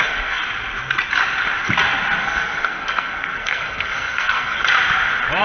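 Ice hockey practice on a rink: skate blades scraping the ice, with scattered clacks of sticks and pucks, and a short shout near the end.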